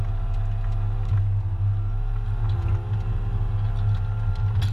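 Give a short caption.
New Holland mini excavator running steadily under load, its diesel engine hum and a steady hydraulic whine continuous while the bucket digs soil and tips it into a trailer. Scattered short knocks and scrapes come from the bucket working the ground.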